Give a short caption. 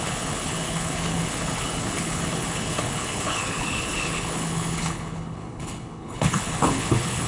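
Steady hiss of light rain falling.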